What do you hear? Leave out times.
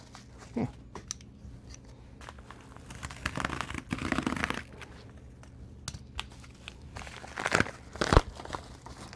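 Padded mailing envelope being opened by hand: crinkling and tearing of the envelope in several bursts.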